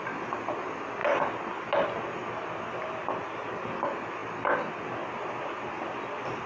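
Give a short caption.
Spoon and spatula knocking and scraping against a pan as a thick sauce is stirred: scattered sharp clicks and knocks.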